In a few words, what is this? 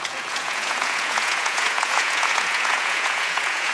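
applause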